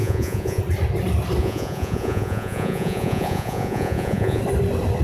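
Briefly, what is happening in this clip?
Freight cars of a passing CSX train (centerbeam flatcars and tank cars) rolling by close up: a loud, steady rumble of steel wheels on the rails.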